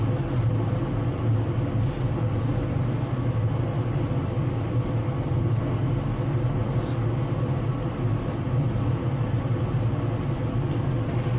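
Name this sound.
fan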